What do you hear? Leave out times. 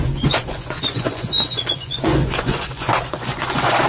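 A taped cardboard shipping box being opened by hand: scratching and cutting at the packing tape, cardboard scraping and rustling, and scattered sharp knocks as the box is handled.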